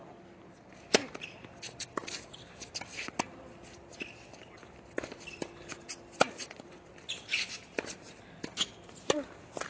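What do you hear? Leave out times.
Tennis rally on a hard court: racket strings striking the ball and the ball bouncing, a string of sharp pops at irregular intervals, with short squeaks from shoes on the court surface.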